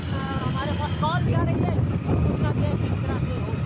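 Motorcycle running steadily on the road, with a loud low rumble of engine and wind buffeting the microphone, under a voice.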